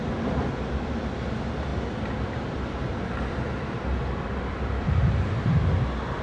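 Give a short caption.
Steady vehicle noise: a low rumble under an even hiss.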